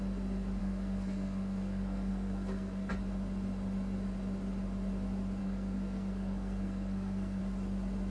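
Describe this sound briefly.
A steady low hum.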